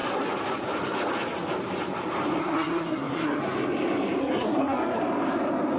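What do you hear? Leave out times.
Engine noise from a Frecce Tricolori Aermacchi MB-339 jet (single Viper turbojet) flying aerobatics.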